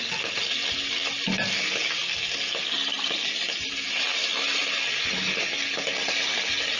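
Beef short ribs sizzling steadily as they sear in hot oil in a heavy-bottomed pot, with a few light clicks of metal tongs as the pieces are turned.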